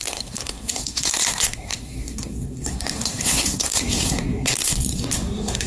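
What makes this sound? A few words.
foil wrapper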